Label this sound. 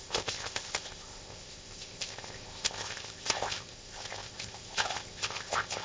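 water splashing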